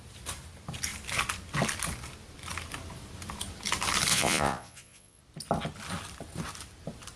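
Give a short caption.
Kitchen knife cutting white radish on a wooden cutting board: irregular knocks of the blade hitting the board, with now and then a longer scraping or rustling as the pieces are pushed and handled.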